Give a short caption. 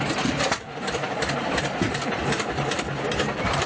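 Vintage stationary engines running, with a steady mechanical clatter of irregular knocks and clicks.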